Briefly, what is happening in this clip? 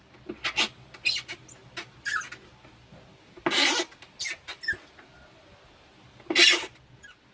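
A clear plastic container scraping and creaking as it is handled and worked with wire.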